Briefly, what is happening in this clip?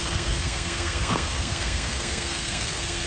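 Steady wash of running water, with wind rumbling on the microphone and a faint, intermittent steady hum.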